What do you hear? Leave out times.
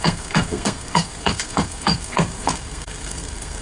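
Straight carving knife cutting down along a cherry-wood spoon blank braced on a stump.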